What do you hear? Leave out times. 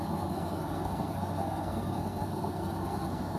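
A Kubota DC-35 rice combine harvester's diesel engine running steadily as the machine harvests rice, at a constant level with no change in speed.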